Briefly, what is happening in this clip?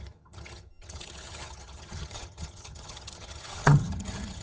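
Clear plastic bag crinkling and crackling as a keyboard is slid out of it.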